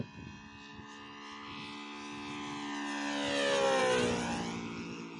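Radio-controlled Seagull Bearcat model plane with a Saito 60 R3 three-cylinder radial engine flying a pass: the engine grows louder to a peak about three and a half seconds in, and its pitch drops as it goes by, then fades.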